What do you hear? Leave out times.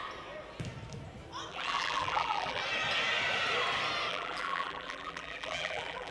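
Volleyball match in a gym hall: players and spectators calling out and cheering, with the ball being bounced and struck.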